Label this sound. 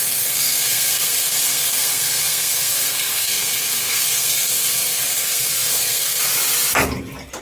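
water tap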